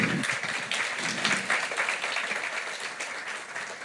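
Audience applauding, the clapping gradually tapering off.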